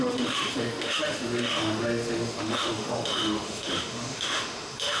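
Metal organ pipes clinking as they are handled on a workbench, a light clink every half second or so.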